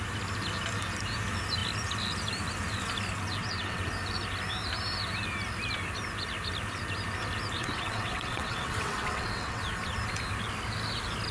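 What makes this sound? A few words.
tractor engine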